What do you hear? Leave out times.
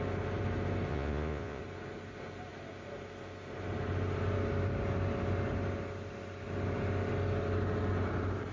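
A charter fishing boat's inboard engine running steadily under way, a constant drone with the rush of the wake along the hull. The level drops briefly a few times.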